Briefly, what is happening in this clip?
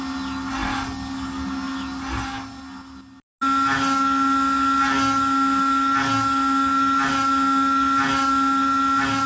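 A 2.2 kW ER20 router spindle running steadily with a high whine while a small end mill cuts aluminium plate.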